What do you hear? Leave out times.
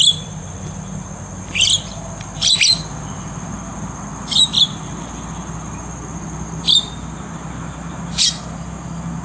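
Jalak (starlings) calling.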